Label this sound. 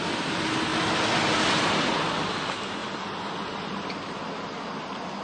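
pickup truck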